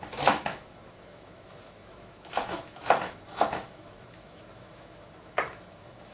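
Kitchen knife chopping onion on a wooden cutting board: about eight separate knocks, unevenly spaced, with pauses of a second or two between some of them.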